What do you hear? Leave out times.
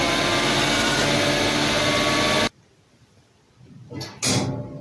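AEG Lavalux twin tub washing machine running a wash.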